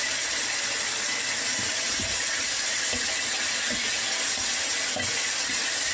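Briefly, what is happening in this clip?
Beef and sliced onions sizzling in a nonstick skillet, a steady frying hiss that slowly fades. A wooden spoon stirring and scraping the pan gives scattered short knocks throughout.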